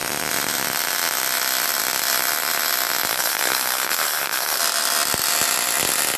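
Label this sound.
welding arc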